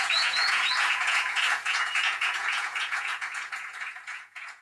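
Audience applauding, the clapping fading out over a few seconds.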